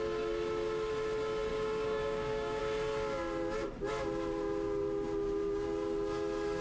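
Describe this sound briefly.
Steady running noise in the cab of a Baldwin K-36 2-8-2 narrow-gauge steam locomotive.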